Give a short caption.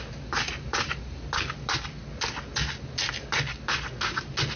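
Hands pressing and kneading a crunchy iceberg slime.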